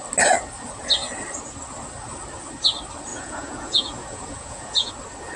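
A bird calling with short high chirps about once a second. One loud, sharp sound about three-quarters of half a second in is the loudest thing.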